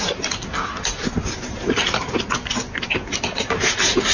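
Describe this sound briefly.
Two people eating rice and meat with chopsticks: faint chewing and lip smacks with irregular short clicks, no talking.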